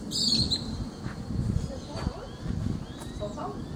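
Birds calling, with a short, bright high chirp about half a second in and fainter thin chirps later, over faint voices.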